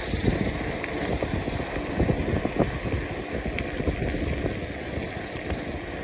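Wind buffeting the microphone, a low, uneven rumble that slowly eases off.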